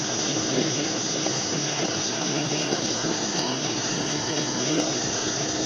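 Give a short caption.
THEO MA1 handheld fiber laser welder running a weld, as the torch is drawn along a steel plate: a steady hiss with a low, steady hum under it.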